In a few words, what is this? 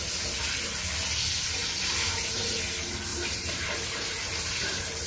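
running water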